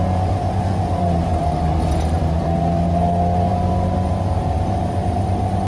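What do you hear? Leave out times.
NABI 42 BRT transit bus engine and drivetrain heard from inside the passenger cabin, running steadily with a whine over a low hum.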